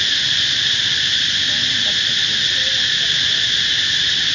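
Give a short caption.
Steady, unbroken high-pitched insect chorus buzzing at an even level, with faint low sounds now and then beneath it.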